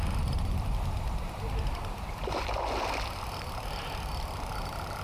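A single short splash on the pond surface about two and a half seconds in, over a steady low rumble.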